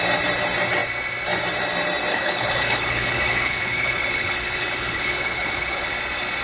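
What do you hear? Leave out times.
Surface grinder's wheel grinding a magnetic parallel in repeated passes as the table reciprocates.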